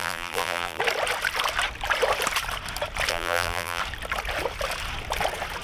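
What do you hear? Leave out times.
Goat head pieces and whole spices cooking in a pot: a dense, steady crackling sizzle made of many small pops.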